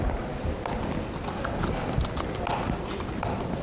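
Laptop keyboard keystrokes: a few sharp, scattered key clicks about a second apart, faint over room tone, as a command is typed to open a file.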